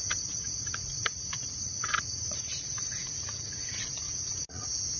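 A steady, high-pitched insect chorus, with scattered light clicks and scrapes from a knife trimming a mushroom stem among dry leaves. A short break comes near the end.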